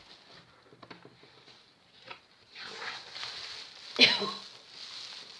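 Cardboard parcel being opened and a bubble-wrapped bundle lifted out: a few light knocks of cardboard, then rustling and crinkling of cardboard and plastic bubble wrap, with a sharper, louder crackle about four seconds in.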